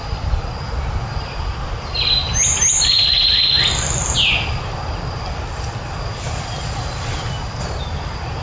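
A songbird calls in one quick burst of several short falling notes with a few very high ones, starting about one and a half seconds in and lasting a little over two seconds, over faint outdoor background noise and a steady thin high tone.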